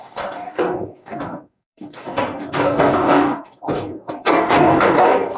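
Stamped sheet-steel replacement floor pan for a 1968 VW Beetle scraping and knocking against the car's body as it is shifted into position by hand: a run of short scrapes of up to a second each, some with a ringing tone.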